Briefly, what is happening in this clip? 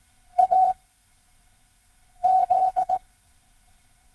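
Morse code from a cassette practice tape, a single steady tone keyed on and off.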